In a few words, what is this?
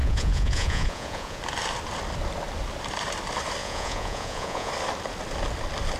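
concrete mix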